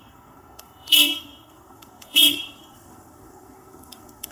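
Honda Civic's horn chirping twice, short and sharp, about a second and a quarter apart, as the car locks from the key fob remote: the sign that the fob works on its new battery.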